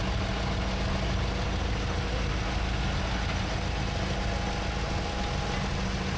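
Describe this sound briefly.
Small diesel shunting locomotive's engine running steadily as it hauls a four-wheeled coach slowly past, easing off a little as the coach rolls by.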